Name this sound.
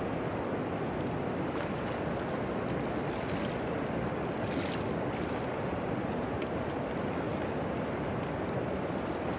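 river rapids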